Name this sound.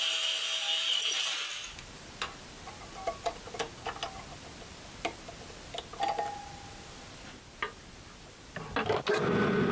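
power tools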